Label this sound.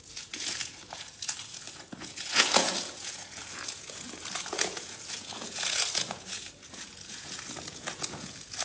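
plastic wrap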